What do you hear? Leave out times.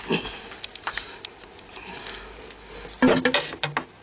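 Handling noise.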